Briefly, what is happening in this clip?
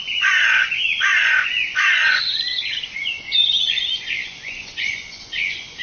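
Birdsong: many small birds chirping and twittering continuously.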